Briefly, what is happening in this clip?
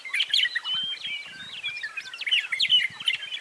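Many birds chirping and chattering at once in a dense, continuous chorus of short notes.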